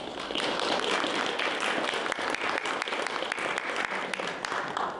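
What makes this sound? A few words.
applause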